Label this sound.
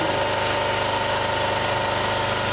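engine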